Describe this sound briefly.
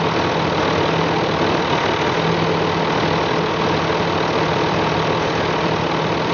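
Land Rover Discovery 4's 2.7-litre V6 turbodiesel idling steadily just after starting. The freshly refilled power steering pump makes no whine or groan, so the system is working properly.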